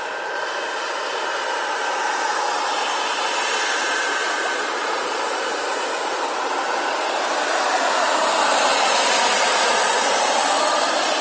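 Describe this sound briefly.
Two 1/5-scale model Kamov Ka-32 turbine helicopters in flight: a steady high turbine whine over the beat of their coaxial rotors.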